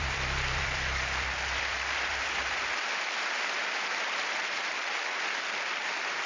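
Large audience applauding steadily, with a low bass underneath that stops about two and a half seconds in.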